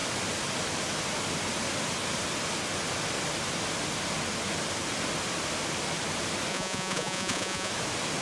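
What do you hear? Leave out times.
Waterfall pouring into its plunge pool.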